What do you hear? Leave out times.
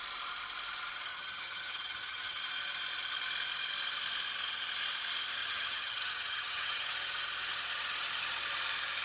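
A turning tool cutting the inside of a wooden bowl spinning on an electric lathe, a rasping scrape.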